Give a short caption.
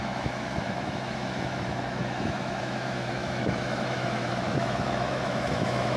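Deutz-Fahr Agrofarm 115 tractor's diesel engine running steadily under load while pulling a plough.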